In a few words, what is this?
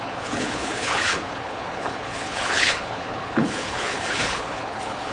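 hand plane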